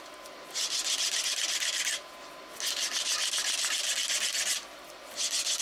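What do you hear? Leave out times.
Small bronze valve being lapped into its seat with fine grinding paste.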